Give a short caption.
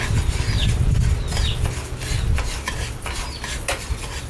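A metal spoon stirs and scrapes raw rice dry-roasting in a non-stick frying pan, with scattered clinks against the pan and a few low rumbles. The rice is being toasted until golden for porridge.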